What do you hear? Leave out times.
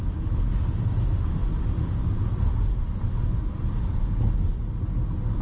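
Steady low rumble of a car on the move, engine and tyre noise heard from inside the cabin through a dashcam.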